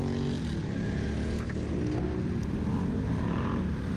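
ATV engine running at high revs under load, pushing through a mud hole; the pitch shifts a little as the throttle changes.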